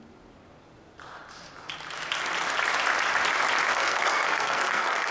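Large seated audience applauding, starting with a few claps about a second in and swelling to full applause.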